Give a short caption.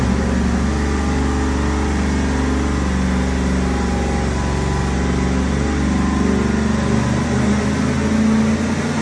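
Chrysler 440 cubic-inch marine V8 on an engine dyno, pulling under load through a slow dyno sweep, its pitch rising steadily as the revs climb from about 1,900 toward 3,200 rpm.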